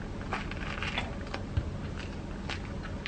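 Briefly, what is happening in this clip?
A tangerine being peeled by hand: the rind tearing and crackling in several short bursts, with a few sharp clicks in between.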